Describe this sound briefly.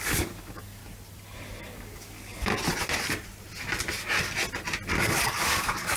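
Cardboard mailer envelope rustling and scraping as a boxed Windows disc pack is slid out of it and handled. There are irregular rubs and scuffs.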